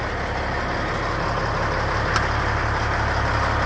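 Freightliner semi truck's diesel engine idling with a steady low rumble.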